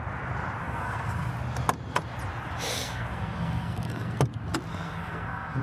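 A steady low background hum, with a few sharp clicks and knocks as a motorhome's lower storage-bay doors are unlatched and swung open.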